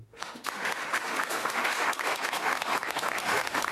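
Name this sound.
applause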